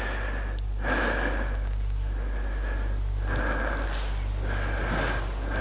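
A person breathing heavily close to the microphone, in and out about once a second, each breath with a faint whistle, over a steady low hum.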